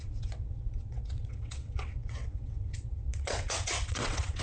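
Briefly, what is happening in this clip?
Paper and packaging rustling and crinkling as a spiral-bound notebook is handled and leafed through.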